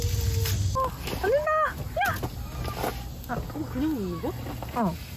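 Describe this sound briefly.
Beef steak sizzling on a wire grill over a charcoal fire pit.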